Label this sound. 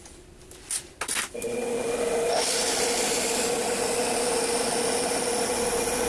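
lathe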